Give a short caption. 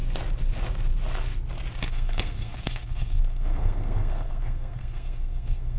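Re-formed gym chalk crunching and crumbling as a bare hand squeezes it: a dense run of dry, irregular crackles with louder sharp cracks here and there as pieces break.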